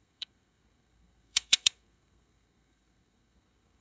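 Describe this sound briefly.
Small plastic clicks from handling cosmetic tubes and a nail polish bottle as their caps are twisted and opened. There are two short runs of rapid, even ticking and scattered single clicks between them.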